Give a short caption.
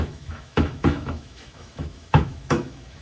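Hamburger chopper knocking and scraping against a stainless-steel skillet as browning ground pork sausage is chopped up, with a dozen or so irregular knocks.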